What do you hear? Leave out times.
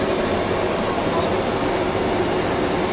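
Steady cockpit noise of a Beriev Be-200 amphibious aircraft in flight: the even drone of its turbofan engines and rushing air, with a steady hum running through it.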